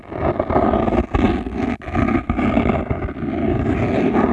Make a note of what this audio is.
Sound effects > Other
I used the Jez Riley French 'Ecoutic' contact microphone with probe. I inserted the probe into the core of an apple and used my fingernails to make the sound.
Contact, friction, Mic, movement, scrathing